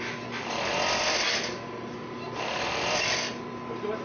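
Hercules HE-360-5 five-thread industrial overlock sewing, in two short runs of about a second each, with a steady hum between them. The machine is stitching a test seam on chiffon after its rear chain thread tension has been tightened.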